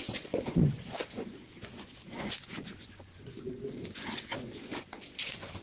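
Light metal clicks, knocks and scrapes of a brake caliper being handled and brought up to new front brake pads seated in the caliper bracket, with a sharp knock at the very start.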